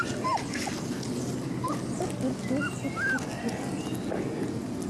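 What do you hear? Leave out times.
Golden retriever puppy whimpering.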